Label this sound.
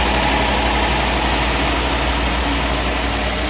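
car engine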